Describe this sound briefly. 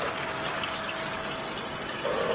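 Aquarium water running out of a gravel-vacuum siphon hose and pouring into a plastic bucket with a steady trickling splash.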